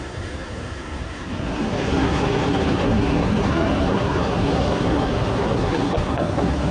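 Steady rush of white water pouring over a river weir, getting louder about two seconds in.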